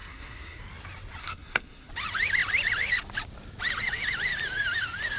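Baitcasting reel whining as line is cranked in fast, its pitch wobbling with the turns of the handle; it starts about one and a half seconds in after a couple of sharp clicks and breaks off briefly midway.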